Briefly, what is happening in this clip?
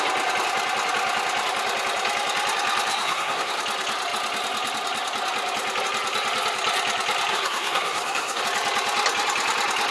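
Small crawler machine's engine running steadily with a fast, even chug as it reverses to work a derailed track back onto its wheels, with a few sharp clanks from the track, a sign of the track being forced back into place.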